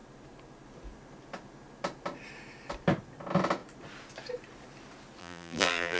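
A hushed pause with a few light knocks and taps of a plate and tableware on a table, and short murmurs about three seconds in. Near the end a man shouts 'Hurry up!'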